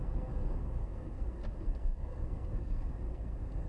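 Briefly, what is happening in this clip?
Car driving at around 20 to 25 mph, heard from inside the cabin: a steady low rumble of engine and tyres on the road, with a faint engine hum that drifts slightly in pitch.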